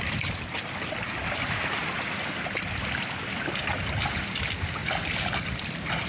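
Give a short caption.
Wind buffeting the microphone over the wash of shallow sea water.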